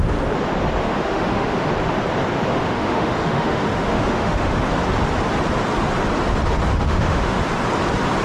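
Creek water flowing steadily, an even rushing hiss, with brief low rumbles near the start and about six and a half seconds in.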